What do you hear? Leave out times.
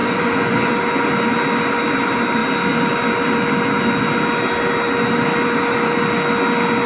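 Pirna GT028 gas turbine engine running at a steady speed: a constant high whine with several fixed tones over a steady rush of air.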